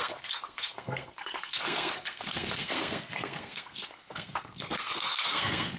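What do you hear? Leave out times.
Close-miked eating of spicy braised fish: chewing, lip-smacking and slurping, with many irregular wet clicks.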